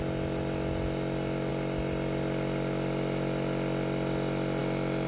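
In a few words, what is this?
air compressor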